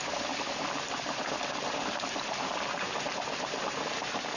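Breaded salmon pieces frying in a deep fryer's hot oil, which bubbles and sizzles hard around them just after they go in: a steady, dense crackle of tiny pops.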